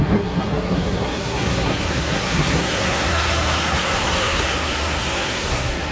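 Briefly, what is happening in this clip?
Heavy rain pouring in a severe thunderstorm, with wind gusting, steady throughout.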